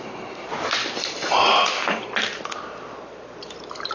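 A plastic water bottle being handled and opened: a few sharp clicks and a short crinkling rush, then quiet drinking.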